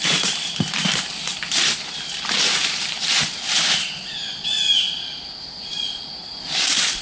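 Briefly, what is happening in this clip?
Footsteps in forest leaf litter, with a steady high insect drone and short repeated bird chirps behind them.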